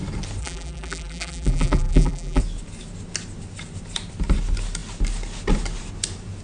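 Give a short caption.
Small screwdriver driving tiny machine screws into a 3D-printed plastic bracket on an LCD circuit board: faint scattered clicks, ticks and short scrapes, with the board knocked and handled now and then.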